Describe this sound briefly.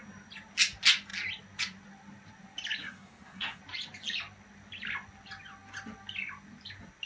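Budgerigars chattering in many short, quick chirps and clicks, with a few louder squawks, as the male courts the female.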